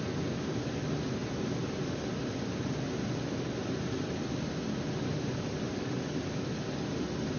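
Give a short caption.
Rice mill machinery running steadily: a loud, even mechanical noise with a low drone and no breaks.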